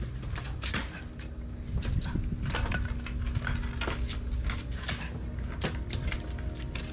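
Hammer knocking irregularly, about one or two blows a second, on a workpiece resting on a concrete kerb, over a steady low rumble.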